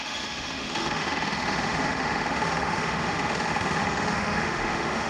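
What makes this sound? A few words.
hand saw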